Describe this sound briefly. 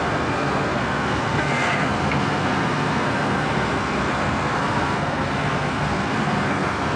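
A steady, loud mechanical rumble with a low hum under it.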